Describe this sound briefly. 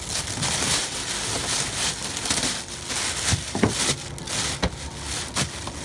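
Thin HDPE plastic bag crinkling and rustling as hands pull and bunch it off a printer.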